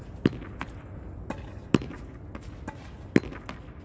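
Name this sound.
ball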